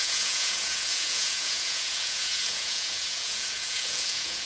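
Beef pieces sizzling in a frying pan of tomato sauce with beer just poured in: a steady frying hiss that fades slowly.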